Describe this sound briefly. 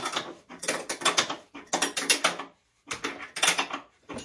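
Hand wrench being worked on a chandelier arm's fitting clamped in a bench vise.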